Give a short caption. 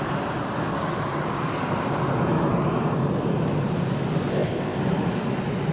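Panavia Tornado's twin RB199 turbofan engines running at taxi power as the jet rolls past: a steady rushing jet noise with a thin high whine.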